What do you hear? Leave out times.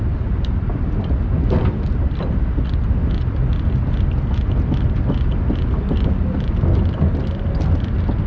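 A vehicle engine running steadily.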